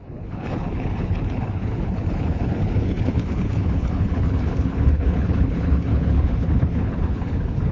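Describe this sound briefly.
Automatic car wash heard from inside the car.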